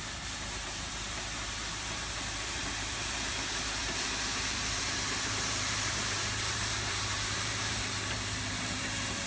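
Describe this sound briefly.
Tennant 830 II Sentinel street sweeper running as it sweeps pavement.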